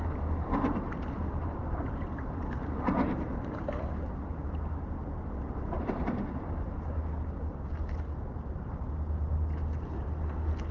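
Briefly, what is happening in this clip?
Steady low rumble under scattered soft knocks and small splashes of water around a kayak.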